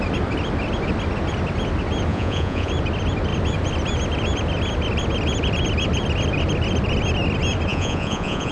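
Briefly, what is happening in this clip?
Outdoor shoreline ambience: a steady hiss of wind and water, with a rapid, high-pitched animal chirring that runs on without a break.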